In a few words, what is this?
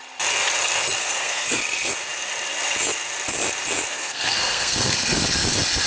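angle grinder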